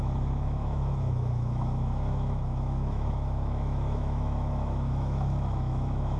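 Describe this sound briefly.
Polaris Sportsman 500 ATV's single-cylinder four-stroke engine running while riding, its note dropping and picking up again a few times.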